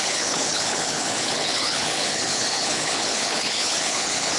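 Radio-controlled late model race cars running laps on a dirt oval: high-pitched motor whines rise and fall over a steady hiss. A single sharp knock comes near the end.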